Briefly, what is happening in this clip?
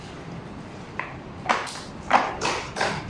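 Stroller frame and fittings clicking and knocking as it is handled.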